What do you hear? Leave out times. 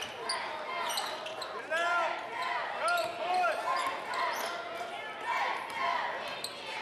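A basketball bouncing on a hardwood gym floor, with shouting voices from players and spectators, echoing in a large hall.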